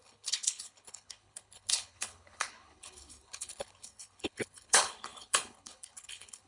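A razor blade slitting and scraping the plastic shrink-wrap on a tablet box: a run of short, sharp scratching clicks, the loudest about four and a half seconds in.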